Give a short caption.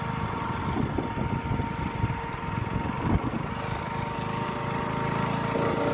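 Motorcycle riding uphill at a steady pace: engine running evenly under wind and road noise, with a steady high-pitched whine.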